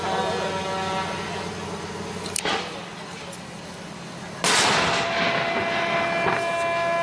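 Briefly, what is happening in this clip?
Tugboat horns blowing over a low engine drone.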